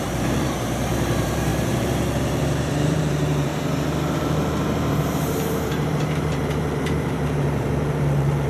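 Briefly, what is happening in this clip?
Heavy log truck's diesel engine running as it hauls a loaded multi-trailer log train past.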